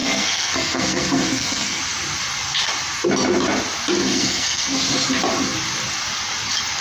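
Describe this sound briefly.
Potato slices frying in hot oil with a steady sizzle, while a perforated metal skimmer repeatedly scrapes and clinks against the pan and plate as the fried chips are lifted out.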